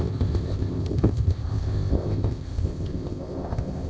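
Low, steady rumble of wind on the microphone aboard a small open boat at sea, with the boat's drone and water noise under it.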